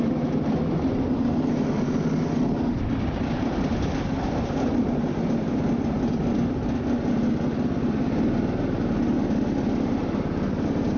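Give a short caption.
Murray go-kart's Predator small engine, its governor removed, running steadily under way with a constant hum.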